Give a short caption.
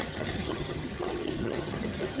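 Close-miked eating: chewing and biting with many irregular small clicks and mouth smacks, and a few heavier bites spread through.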